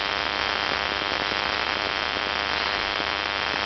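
Steady hiss with a low hum underneath and no distinct sounds: the recording's own background noise.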